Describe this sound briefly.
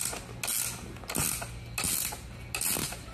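Ratcheting wrench clicking in short bursts, one swing after another, as it tightens the nuts on the saddle's seat-post clamp.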